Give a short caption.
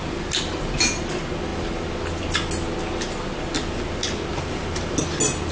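Close-up eating sounds: about nine irregular, sharp clicks and smacks, over a steady low hum.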